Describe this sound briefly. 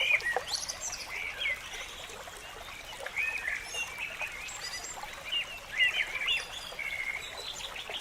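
Several songbirds chirping and singing in short, overlapping phrases.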